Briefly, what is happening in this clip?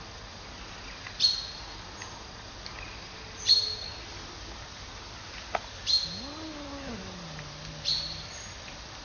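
Small birds chirping.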